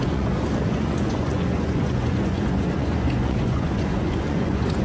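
Steady hiss of chicken qorma cooking in a large aluminium pot on a gas burner, the meat sizzling and simmering in its juices with faint scattered crackles.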